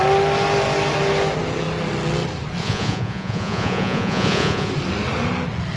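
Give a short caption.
Several V8 demolition derby cars revving hard at once. Their engines rise and fall in pitch over one another.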